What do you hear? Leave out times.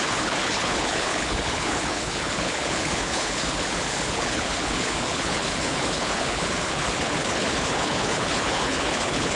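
Heavy rain pouring steadily, a dense even hiss, with gusty wind through the trees.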